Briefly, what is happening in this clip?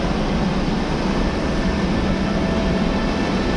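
Steady vehicle running noise: a dense, even rush with a low hum underneath.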